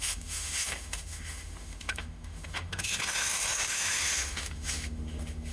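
Metal clinking and rattling: short, irregular clicks, with a denser jingling clatter lasting over a second about three seconds in.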